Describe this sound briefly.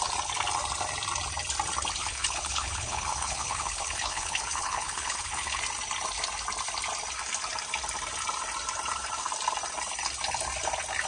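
Small creek water trickling over limestone bedrock: a steady running-water sound.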